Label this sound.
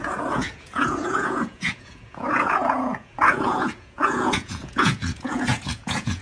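dog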